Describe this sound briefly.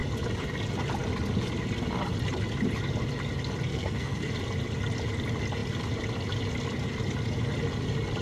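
Water trickling and running steadily, with a faint steady hum under it.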